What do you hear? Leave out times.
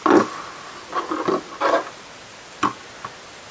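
Soft, irregular clicks and rustles of paracord and a plastic fidget spinner being handled, the cord sliding through the spinner's bearing.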